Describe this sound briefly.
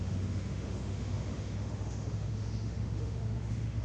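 Outdoor ambience: a steady low rumble.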